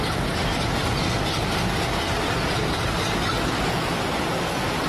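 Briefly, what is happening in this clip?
WDM3A diesel locomotive's ALCO 16-cylinder engine running steadily as it hauls a passenger train out.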